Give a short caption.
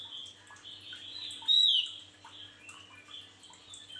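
Male Javan grey-throated white-eye (opior jawa) calling and twittering.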